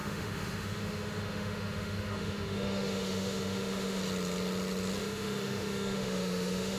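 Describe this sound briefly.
Liebherr 952 hydraulic excavator's diesel engine running steadily at working speed, its pitch dipping briefly several times as the hydraulics take load while it digs and swings.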